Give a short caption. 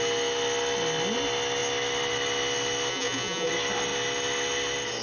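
Omron NE-C801 compressor nebulizer running, a steady pitched motor hum.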